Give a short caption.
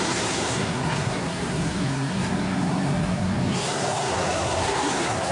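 Mobile wood chipper's 75 hp diesel engine running steadily.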